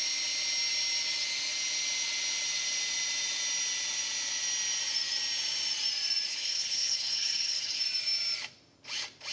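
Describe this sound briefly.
Cordless drill running at a steady whine as it drills a small hole through the thin steel ring of an engine's rear crankshaft seal.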